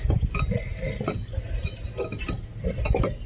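Metal tools and parts being handled, giving a series of short, sharp clinks, several with a brief ring.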